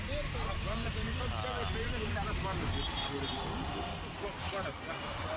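Steady low rumble of a car's engine and tyres heard from inside the cabin while driving through city traffic, with voices talking underneath.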